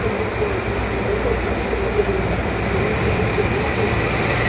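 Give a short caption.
Steady background rumble and hiss with a faint wavering tone running through it.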